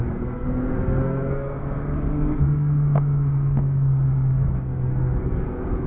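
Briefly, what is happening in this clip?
Motorcycle engine heard from on board while riding. The engine note rises and falls with the throttle, stepping abruptly in pitch several times as gears change, over a steady rush of wind noise.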